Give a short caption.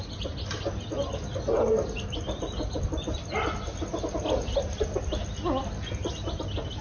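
A small flock of chickens clucking off and on as they peck for food in the dirt, with many small clicks among the calls.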